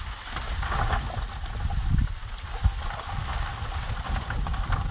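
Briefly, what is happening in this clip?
Water poured from a plastic jug running down a small aluminum sluice box, washing gold-bearing sand over the magnetic riffles: a steady trickle and splash, with a low rumble underneath.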